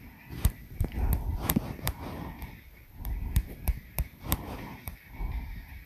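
Light, sharp clicks or taps, about two a second at an uneven pace, over soft low rumbling and faint breathy noise.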